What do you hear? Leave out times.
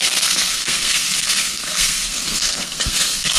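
Dry ripe grain stalks crackling and rustling as they are pulled up by hand and gathered into a bundle, in uneven crisp handfuls.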